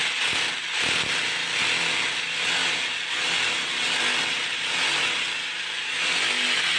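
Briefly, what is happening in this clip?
Corded electric drill running steadily as it bores into a wall, a loud continuous grinding whir.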